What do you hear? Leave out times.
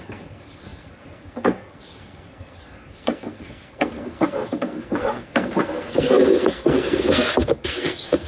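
Long thin wooden rolling pin rolling dough out on a floured wooden board: wood rubbing and knocking on wood in two busy bouts of rolling. A few faint bird chirps in the quieter stretch between them.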